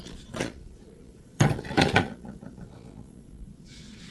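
A few short knocks and clatters of hard cast resin and cement figures being moved and set down on a countertop, the loudest about one and a half seconds in.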